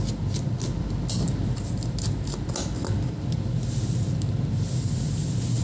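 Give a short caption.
Scattered small clicks and taps of a screwdriver working on screws and of a laptop's battery and internal parts being handled, over a steady low hum.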